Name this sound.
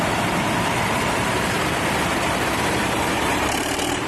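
tractor engine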